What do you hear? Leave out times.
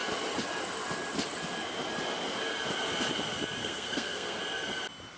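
Electric suburban train passing close by: wheels rumbling and clicking over the rails, with a steady high whine.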